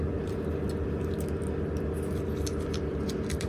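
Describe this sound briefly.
Small clicks, ticks and scrapes of hand tools and parts being handled while a phone is worked on, with a few soft bumps. A steady low electrical hum runs underneath.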